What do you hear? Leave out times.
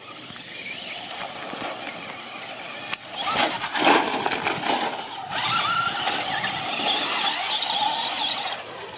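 Traxxas Slash RC short-course truck with its brushless electric motor, driven hard on loose dirt and gravel. The motor whine rises and falls in repeated bursts of throttle, and the tyres crunch and spray the dirt, loudest in a few surges.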